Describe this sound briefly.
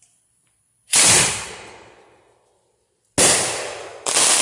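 Three loud bangs from firework mortar loads fired from a homemade 37 mm smooth-bore launcher tube with a fixed firing pin, each trailing off slowly.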